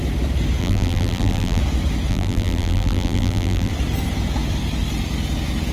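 Mercedes-Benz G 500's V8 engine running steadily at low revs close by, a continuous low rumble.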